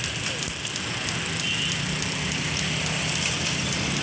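Diesel locomotive engine running steadily at a distance, a low hum under a constant hiss.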